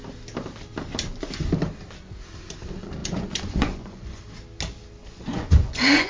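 Irregular dull thumps of footsteps and a crutch going down carpeted stairs, made by someone walking on a fractured ankle in a walker boot. About five and a half seconds in comes a short voice sound, then a rustle.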